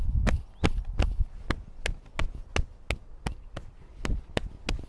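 Palms slapping the body in a rhythmic qigong self-patting massage, an even train of sharp pats about three a second.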